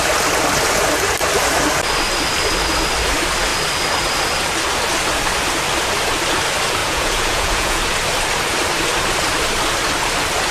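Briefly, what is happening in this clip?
A stream flowing steadily, an even rushing of water.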